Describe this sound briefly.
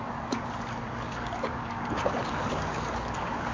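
Pool water sloshing and lapping as a swimmer swims breaststroke, with many short, sharp splashes from the strokes scattered throughout, over a faint steady low hum.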